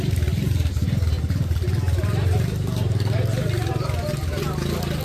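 Indistinct voices over a loud, steady low rumble.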